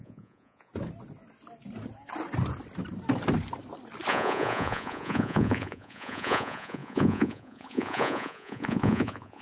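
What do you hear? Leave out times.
Rainwater being bailed out of a small fishing boat.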